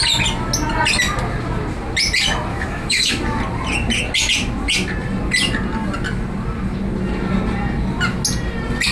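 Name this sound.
lovebird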